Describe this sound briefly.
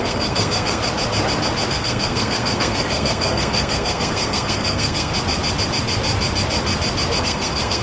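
Crickets chirping: a high-pitched, fast and even pulsing trill that carries on without a break.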